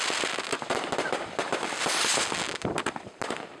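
Fireworks going off in quick succession: many sharp bangs and crackles, with a rushing hiss at the start and again about two seconds in.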